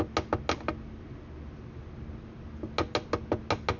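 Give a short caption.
Steel pliers tapping and clicking against a large flat spring steel spring and the rim of a molten-lead pot. Two quick runs of sharp metallic taps.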